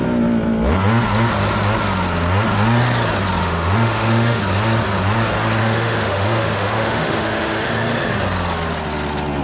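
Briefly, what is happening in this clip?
String trimmer motor running at high speed while cutting long grass.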